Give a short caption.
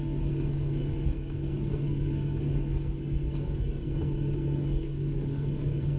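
Boeing 737-700's CFM56-7B jet engines at taxi idle, heard from inside the cabin: a steady low drone with a constant hum and rumble as the airliner rolls along the taxiway.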